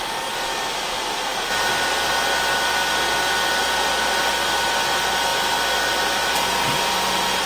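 Heat gun blowing steadily with a faint whine while it draws about 24 A from a LiFePO4 battery during a discharge capacity test. The rush steps up slightly about two seconds in and dies away near the end.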